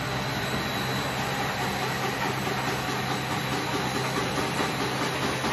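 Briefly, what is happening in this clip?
Twin-screw food extruder and snack production line running with a steady machine hum.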